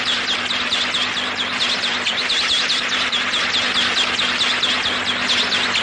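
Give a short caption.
A dense, steady chorus of insects chirping, in rapid repeated pulses, over a low steady hum.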